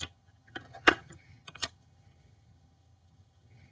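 An ATG tape gun clicking and rasping as it runs adhesive tape onto the back of a paper image: about five sharp clicks in the first two seconds, the loudest a little after one second. After that there is only faint paper handling.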